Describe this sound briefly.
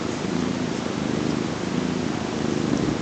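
Hairless cats purring softly while kittens nurse: a low, even purr that swells and eases in a steady breathing rhythm.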